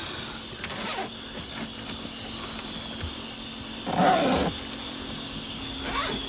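Evening insect chorus: several high, shrill tones held steadily over a faint low hum. Short rustling bursts break in about half a second in, halfway through (the loudest) and near the end.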